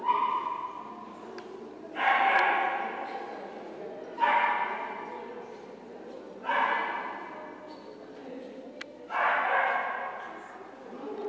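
A dog barking: five loud single barks a couple of seconds apart, each one echoing in a large hall.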